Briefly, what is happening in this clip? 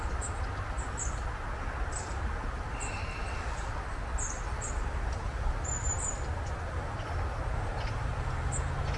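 Wind rumbling on the microphone, with short high bird chirps scattered throughout.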